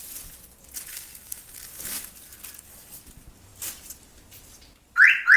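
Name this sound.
car alarm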